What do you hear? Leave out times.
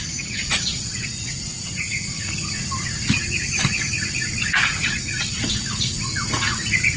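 Steady, high-pitched drone of insects.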